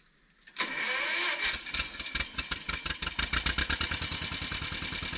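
1955 John Deere 40S tractor's two-cylinder engine being started: the starter cranks with a short rising whine just under a second in, the engine catches and runs unevenly for a couple of seconds, then settles into a steady idle with an even pulse.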